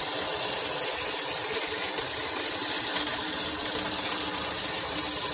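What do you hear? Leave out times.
Handheld drill running steadily, spinning a square wooden stick through a 3D-printed pencil-sharpener-style cutter whose chisel blade shaves it round into a dowel: continuous motor whirr with the scraping of wood being cut.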